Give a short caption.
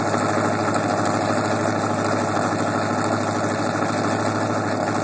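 Twin inboard engines of a performance boat with stern drives, idling steadily on the trailer, fed cooling water by a garden hose, with their thru-transom exhausts spitting water spray.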